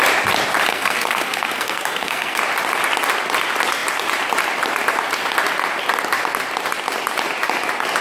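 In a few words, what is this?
audience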